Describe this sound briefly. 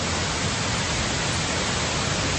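Waterfall's steady rush of falling water, growing gradually louder.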